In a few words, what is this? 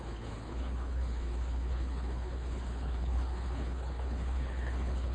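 boat engine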